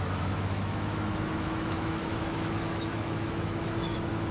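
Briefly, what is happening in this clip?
Caterpillar D7G bulldozer's six-cylinder diesel engine running hard at work. Its pitch dips and recovers a few times.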